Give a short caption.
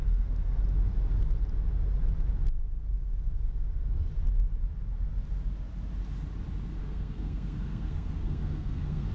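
Steady low rumble of a car's engine and tyres heard from inside the cabin while driving on a snowy road.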